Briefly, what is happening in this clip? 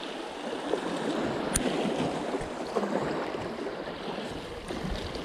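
Sea waves washing in.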